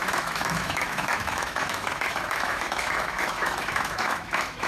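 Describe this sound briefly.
Audience clapping and applauding.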